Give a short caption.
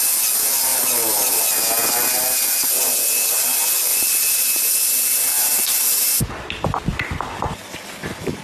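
Woodworking tools on small wooden model wheels.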